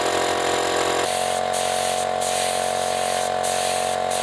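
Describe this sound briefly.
Electric air compressor running steadily, a motor drone with hiss.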